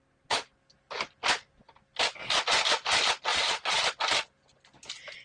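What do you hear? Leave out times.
Sharp clacks and knocks of handling noise right at the microphone: four spaced strikes.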